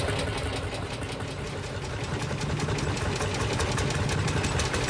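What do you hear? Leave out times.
Single-cylinder two-stroke hot-bulb semi-diesel tractor engine running with a rapid, even knock.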